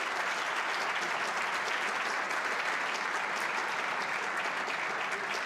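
Large audience applauding steadily, a dense patter of many hands clapping that starts to die away right at the end.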